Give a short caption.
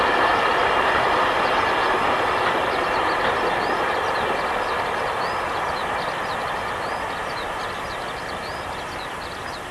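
JR Freight container train rolling past on the line, its wheels-on-rail noise fading steadily as the last container wagons move away.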